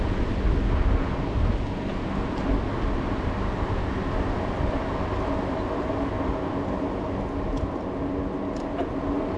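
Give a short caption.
Bicycle riding along a road at speed: a steady rumble of tyres and wind.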